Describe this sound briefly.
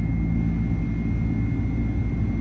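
Boeing 767-300 jet engines at climb power just after takeoff, heard from inside the cabin over the wing: a loud, steady low drone with a thin, steady high whine.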